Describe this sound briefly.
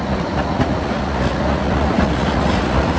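Electric tram passing close by on street track.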